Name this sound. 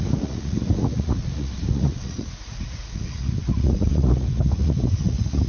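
diesel train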